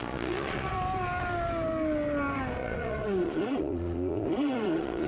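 Motorcycle engine heard from the rider's helmet camera, its note slowly falling as the bike eases off, then two quick throttle blips about three and a half seconds in before it climbs steadily again. Wind rushes over the microphone throughout.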